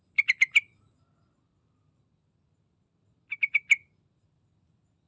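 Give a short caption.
Yellow-vented bulbul (trucukan) calling.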